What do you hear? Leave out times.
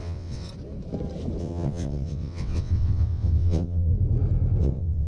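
Side-by-side UTV engines running.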